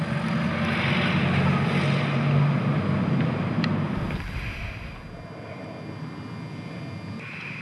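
An engine droning, loudest in the first half, then fading away about halfway through.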